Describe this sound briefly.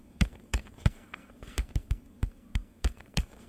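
Close-miked rhythmic tapping on a hard object, in short runs of quick taps with brief pauses between them. Each tap has a sharp click on top of a dull thud.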